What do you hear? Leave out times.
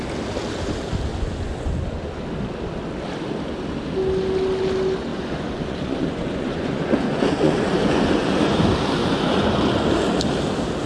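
Sea surf washing against the rocks of a breakwater, with wind buffeting the microphone.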